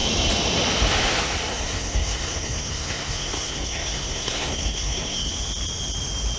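Tropical forest ambience: a steady high insect chorus over an even hiss, with a brief swell of noise near the end.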